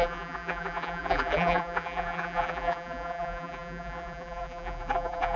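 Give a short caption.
Outdoor ambience with a low rumble and scattered clicks and knocks.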